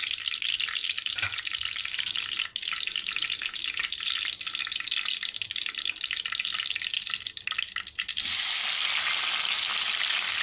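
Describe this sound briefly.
Curry leaves sizzling and crackling in hot groundnut oil in a kadai, with scattered pops.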